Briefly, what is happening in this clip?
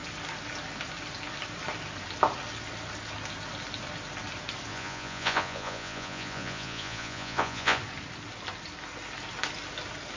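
Chopped onion, curry leaves and green chillies sizzling in hot oil in a nonstick kadai, with scattered sharp pops and clicks.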